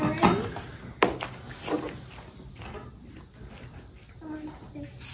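Two short hissing squirts from a hand spray bottle, about one and a half seconds in and near the end, as the goat's teats are sprayed after milking. A single sharp knock comes just before the first squirt.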